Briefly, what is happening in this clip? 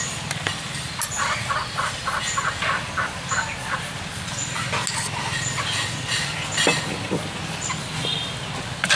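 Metal spoon clicking and scraping against a clay mortar as ingredients are spooned in and stirred, with a few sharp clicks spread through, over a steady low hum.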